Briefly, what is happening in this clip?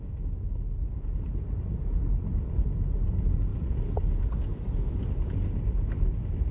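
Car driving on a dirt track, heard from inside the cabin.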